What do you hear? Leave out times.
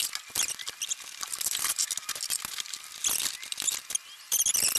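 Irregular clicks and small knocks of hands working among a bass boat's batteries and cable connections in the battery compartment.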